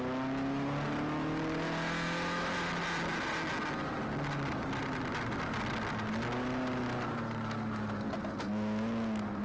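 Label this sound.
car engine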